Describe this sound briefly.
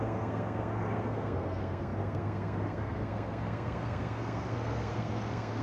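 Steady hiss and low hum of old VHS camcorder audio.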